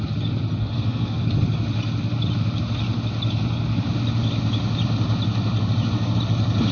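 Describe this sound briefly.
New Holland 8070 combine harvester running steadily while it harvests wheat: a continuous diesel engine and machinery noise with a low steady hum, growing gradually louder.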